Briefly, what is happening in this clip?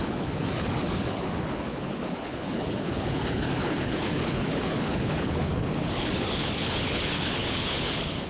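Surf surging and breaking against a rocky shore, with wind on the microphone.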